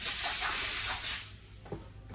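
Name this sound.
spray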